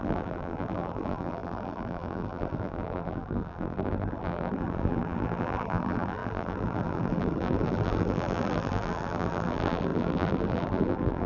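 Strong headwind buffeting the microphone of a camera on a moving bicycle: a loud, steady low rumble of wind noise.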